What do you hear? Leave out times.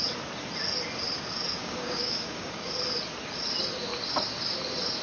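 Insects calling.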